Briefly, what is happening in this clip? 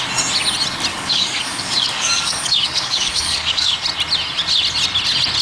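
Birds chirping.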